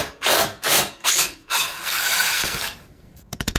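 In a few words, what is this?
window removal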